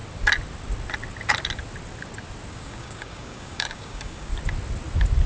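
A few sparse, light mechanical clicks, four in all, from a Tikka T3X bolt-action rifle being handled at the bench between shots, over a steady low rumble.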